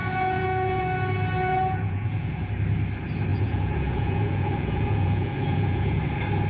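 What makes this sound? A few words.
train horn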